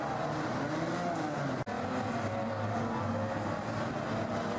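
Engines of several banger racing cars running and revving round the track at once, their notes rising and falling over one another. The sound cuts out for an instant about one and a half seconds in.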